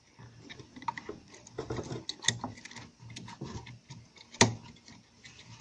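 An Osram xenon headlight bulb being worked out of its headlight mount by hand, giving irregular small plastic and metal clicks and taps. The sharpest click comes about halfway through and another just before four and a half seconds in.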